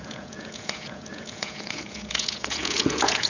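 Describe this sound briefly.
Raw marinated crab shells and legs being cracked and torn apart by hand, in many quick sharp cracks and wet crunching.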